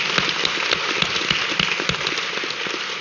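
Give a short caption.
Audience applauding.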